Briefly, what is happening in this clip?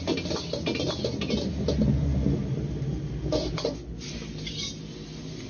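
Metal wok ladle scraping and clanking against a steel wok as noodles are stir-fried and tossed over a gas burner, with sizzling. Many sharp clanks come throughout, over a steady low hum.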